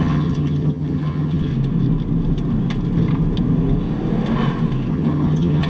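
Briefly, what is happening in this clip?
1996 Subaru Impreza WRX STi's turbocharged flat-four engine, heard from inside the cabin, revving hard and falling off again and again as the car is driven hard, accelerating and braking.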